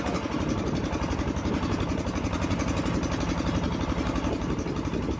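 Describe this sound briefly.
Tractor engine running steadily as it tows a passenger trailer along a dirt road, with a fast, even pulse throughout.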